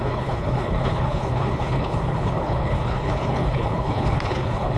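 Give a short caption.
Steady low rumble of an airliner cabin's engine and ventilation noise, with faint passenger chatter and a few short clicks.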